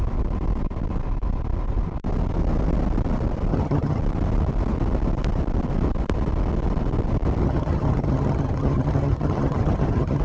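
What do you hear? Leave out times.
Motorcycle ridden at a steady road speed.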